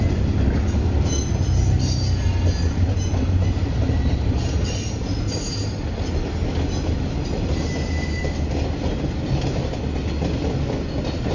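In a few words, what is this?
train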